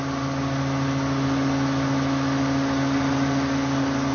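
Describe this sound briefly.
Mobile crane's engine running steadily, heard from inside the operator's cab while it holds a one-ton load on the hook.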